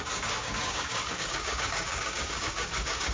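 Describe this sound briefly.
Carrot being grated on a metal box grater standing on a wooden cutting board.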